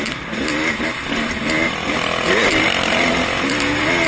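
Motocross bike engine revving up and down repeatedly with the throttle while riding, picked up close by a camera on the bike, with the loudest surge of revs about halfway through.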